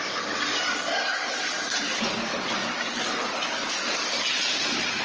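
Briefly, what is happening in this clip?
Youth ice hockey play in an echoing indoor rink: a steady wash of skates scraping the ice.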